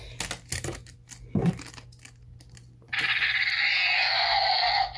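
Plastic toy figures handled with a few light knocks and clacks. About three seconds in comes a loud raspy screech lasting about two and a half seconds: a child voicing a monster's cry during a toy fight.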